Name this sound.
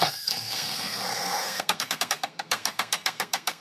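hammer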